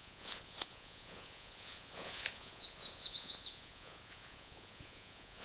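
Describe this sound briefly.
A moose's body brushing and knocking against a trail camera, giving a few sharp scrapes and knocks.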